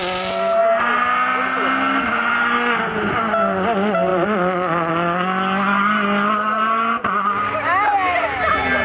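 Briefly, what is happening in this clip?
Rally cars, Mini WRCs among them, driven hard through corners on a tarmac stage: engines rising and falling in pitch through gear changes and lifts.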